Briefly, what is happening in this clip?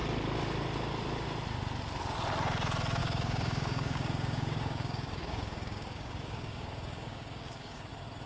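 Small motor scooters passing close one after another.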